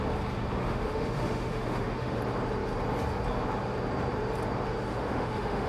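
A steady mechanical drone, like a nearby engine or machine running, holding an even hum over street background noise.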